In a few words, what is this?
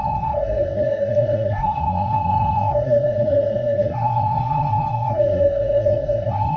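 crossing alarm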